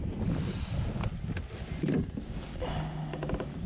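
Wind buffeting the microphone and water around a kayak, with one sharp thump about two seconds in and a quick run of small clicks a little later.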